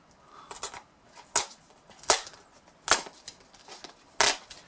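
Wrapping being peeled and torn off a cardboard smartphone box, about six sharp crackling snaps spaced roughly a second apart.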